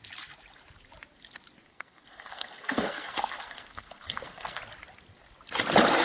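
A hooked tambacu thrashing and splashing at the water's surface during the fight, in a few bursts, with the loudest burst of splashing about five and a half seconds in.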